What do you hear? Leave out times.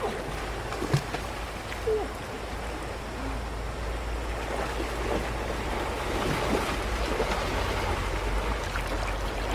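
Small stream running and trickling.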